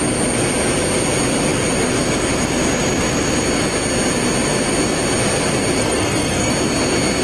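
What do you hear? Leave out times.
Adult pull-up diaper production line running: a steady, dense machine din with a few thin, high, constant whines over it.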